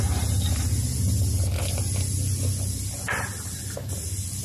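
Pot of milk and fried vermicelli bubbling on the stove, a low steady rumble, with one light knock a little over three seconds in.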